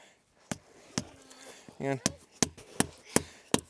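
Orange hammer knocking a spout into a freshly drilled taphole in a birch tree: a series of sharp knocks, a couple in the first half, then coming faster in the second half.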